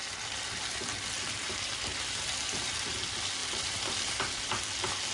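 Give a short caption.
Ground beef sizzling and spattering in hot oil in a nonstick frying pan on a gas burner that is turned up too high.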